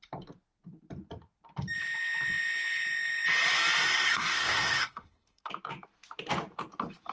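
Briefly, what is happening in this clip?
Milwaukee cordless screwdriver driving an electrical outlet's mounting screws into its wall box.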